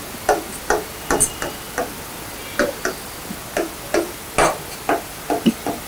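Stylus writing by hand on an interactive display board: about fifteen faint, irregular taps and short scratches as the letters are formed, the sharpest about two-thirds of the way through.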